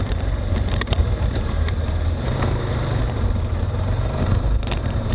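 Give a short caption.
ATV engine running steadily at low trail speed down a rough dirt descent, a continuous low drone, with wind on the microphone and scattered knocks and rattles from the bumpy ground.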